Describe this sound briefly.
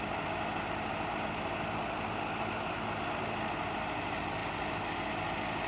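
Massey Ferguson 265 tractor's diesel engine running steadily under load while it drives a wheat thresher, mixed with the thresher's steady mechanical rush.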